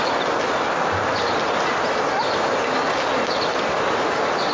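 Western lowland gorilla chewing leafy vegetables: faint, crisp crunching of leaves over a steady background hiss.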